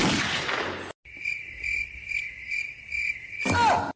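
Cricket chirping: a steady high trill that pulses about three times a second, after a loud rushing noise in the first second. A short loud sound with a falling pitch cuts in near the end.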